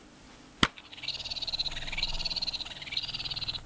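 Battery-powered Star Trek tribble toy trilling: a single click about a second in, then a fast, wavering warble for nearly three seconds.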